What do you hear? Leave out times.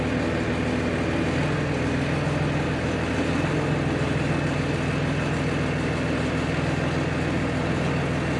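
Crane engine running steadily under load as it hoists a steel dump bed, with a high whine that rises slowly in pitch.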